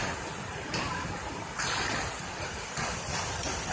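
Steady rush of river water, an even hiss, with a few sudden knocks and rustles near the start, about a second in and just before two seconds.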